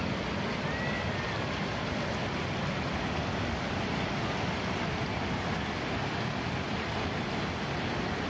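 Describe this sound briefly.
Waterfall and rushing rocky stream.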